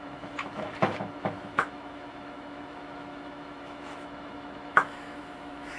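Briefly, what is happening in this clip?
Bicycle inner tube being inflated with a compressed-air inflator gun.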